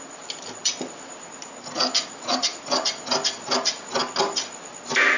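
Large tailor's shears snipping through fabric: a single snip, then a quick run of about a dozen short snips, roughly four a second. About five seconds in comes one louder, longer noise, the loudest moment.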